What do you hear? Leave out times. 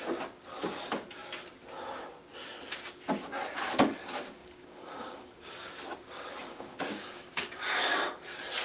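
A man breathing hard through push-ups on an aerobic step.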